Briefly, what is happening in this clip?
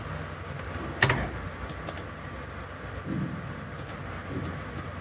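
A few faint computer mouse and keyboard clicks.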